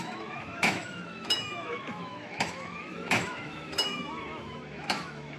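A hammer striking metal in quick succession, about seven blows roughly one to one and a half a second apart, each with a short metallic ring.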